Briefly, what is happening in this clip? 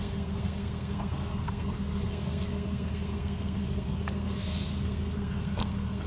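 A steady low motor hum runs throughout.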